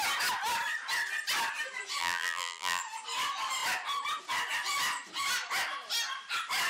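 Many caged small dogs barking and yipping at once, loud overlapping barks with no break between them.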